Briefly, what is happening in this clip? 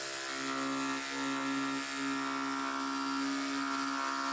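Corded electric clippers running with a steady hum.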